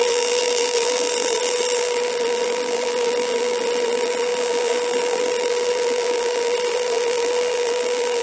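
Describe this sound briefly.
Metal lathe running in reverse, with a boring bar fed on the compound cutting an angled face onto a brass part.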